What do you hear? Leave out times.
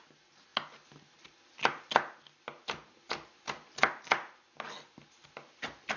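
Chef's knife slicing bell peppers into strips on a wooden cutting board.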